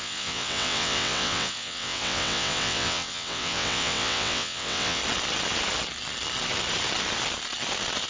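Electric die grinder cutting inside the ports of a Yamaha F1ZR two-stroke cylinder block: a steady grinding whine broken by short pauses about every second and a half. Near the end it gives way to a two-stroke motorcycle engine revving up.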